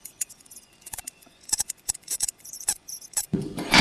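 Light clicks and taps of rivets and tools being handled on sheet aluminum, then near the end a pneumatic rivet gun with a back-riveting attachment starts a loud burst of hammering, back riveting a rivet into an aluminum rudder skin against a steel back-riveting plate.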